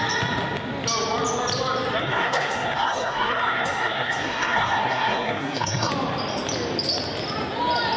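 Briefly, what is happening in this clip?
A basketball being dribbled and bouncing on a hardwood gym floor during play.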